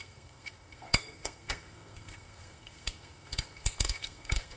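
Hand ratchet clicking in short, irregular runs of sharp clicks as the ARP connecting-rod bolts on a BMW S54 engine are run down snug.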